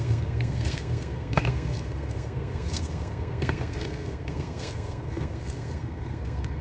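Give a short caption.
Hands squeezing and mixing grated coconut with chopped sembukan leaves in a plastic bowl for bothok: soft rustling with scattered light clicks, over a steady low rumble.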